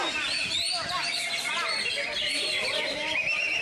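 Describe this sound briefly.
Cucak ijo (green leafbird) singing in its cage amid a chorus of other contest songbirds: a dense, unbroken tangle of quick whistled chirps and slurred notes rising and falling, several birds at once.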